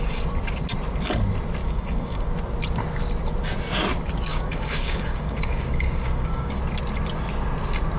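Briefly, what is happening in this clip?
A person chewing crispy fried chicken, with a few short sharp crunches spread through the chewing.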